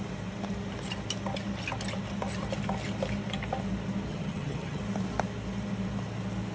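Metal spoon clinking against seasoning jars and ladling liquid seasonings into a clay mortar while making som tam, with wet splashing and a scatter of light clicks, busiest in the first half. A steady low hum runs underneath.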